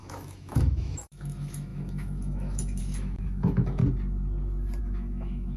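Handling noises: a dull knock about a second in, then three quick sharp clicks or knocks about four seconds in, over a steady low hum.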